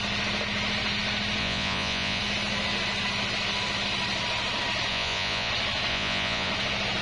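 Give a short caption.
Vertical band sawmill running steadily, its blade cutting lengthwise through a log, with a motor hum under the hiss of the cut.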